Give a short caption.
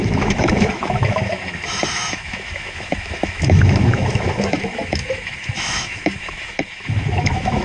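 Scuba diver breathing through a regulator underwater.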